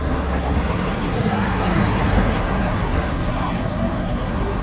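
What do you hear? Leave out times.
Road traffic: cars creeping over the crossing close by, engines and tyres.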